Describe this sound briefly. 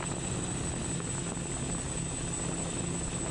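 Octocopter's eight brushless motors and propellers humming steadily in flight, heard from the camera on board, with a steady thin high whine.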